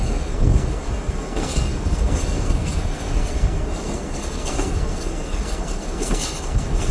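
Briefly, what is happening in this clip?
Passenger train running, heard from on board: a steady rumble with wheels clacking on the track at uneven intervals.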